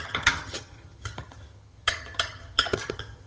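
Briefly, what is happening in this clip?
Irregular metallic clinks, taps and knocks of parts and tools being handled, with a few sharper knocks scattered through.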